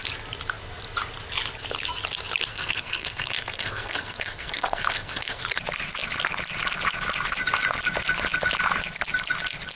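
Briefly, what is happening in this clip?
A West Highland terrier chewing close to the microphone: irregular crunches and wet mouth clicks and smacks.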